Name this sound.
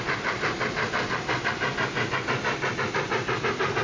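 steam locomotive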